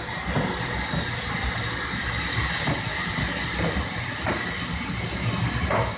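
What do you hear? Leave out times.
Several faint knocks and thumps from the upstairs apartment.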